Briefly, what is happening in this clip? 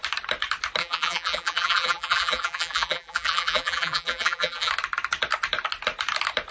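Fast, continuous typing on a Kemove Snowfox 61 mechanical keyboard fitted with lubed and filmed Banana Split linear switches.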